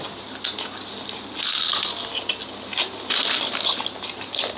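Eating sounds: crunchy crackers (keropok) being bitten and chewed, in a few short crunches, the loudest about one and a half seconds in.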